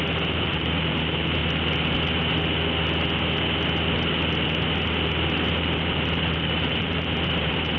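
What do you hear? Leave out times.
Light propeller aircraft's engine and propeller droning steadily, heard from inside the cabin.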